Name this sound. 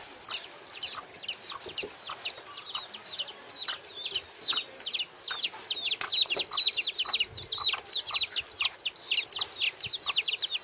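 chick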